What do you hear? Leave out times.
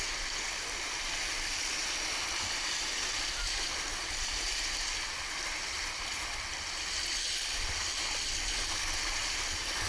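Rushing whitewater around an inflatable kayak running a rapid, with wind buffeting the microphone.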